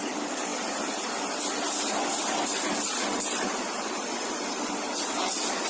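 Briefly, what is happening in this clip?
Automatic multi-cell partition assembling machine for corrugated cartons running.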